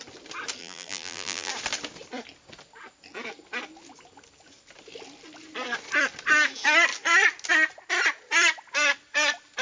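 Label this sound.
goose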